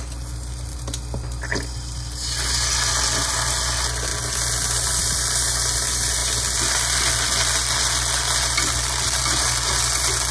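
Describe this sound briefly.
Shrimp frying in hot olive oil in a small square pan.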